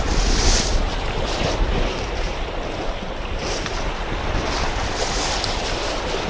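Small sea waves washing and splashing against shoreline rocks, with several splashes a few seconds apart. Wind rumbles on the microphone, strongest at the start.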